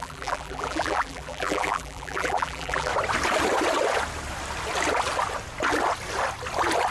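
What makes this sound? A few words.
water splashing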